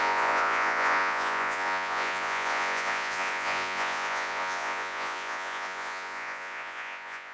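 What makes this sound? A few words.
applause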